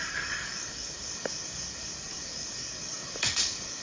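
A rifle fired once upward into the trees: a sharp crack about three and a half seconds in, with a second smaller crack right after it. A steady high chorus of forest insects runs underneath.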